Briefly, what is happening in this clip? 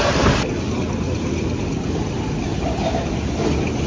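Steady airport background noise, a hum and hiss with faint distant voices.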